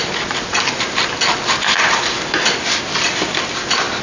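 Utility knife blade slicing through a grass scenery mat along a model railroad rail: faint, irregular scratchy ticks and scrapes, one sharper tick about two seconds in.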